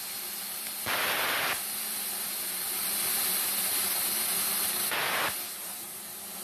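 Compressed air blasting from a plasma cutter torch in three short bursts as the trigger is pressed, over a steady hiss of air.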